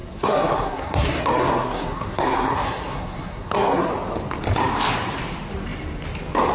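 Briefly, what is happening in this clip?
Tennis rally: the ball is struck by rackets and bounces on the court, about eight sharp hits echoing in an indoor arena.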